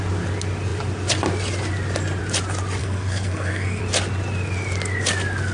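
Black butter slime being pressed and pulled by hand, giving scattered soft clicks and pops. Behind it a faint emergency-vehicle siren wails, rising quickly and falling slowly about every three seconds, over a steady low hum.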